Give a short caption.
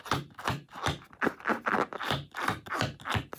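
Hands rubbing and squeezing a rubber balloon.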